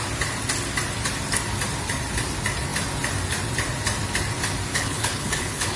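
Sugarhouse machinery running with a steady low hum and a regular ticking about four times a second, over maple sap boiling hard in the evaporator pan.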